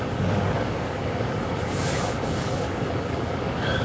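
Steady low hum of a car's engine and road noise heard from inside the cabin, with a brief hiss about two seconds in.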